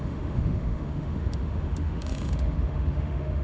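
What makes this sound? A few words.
traffic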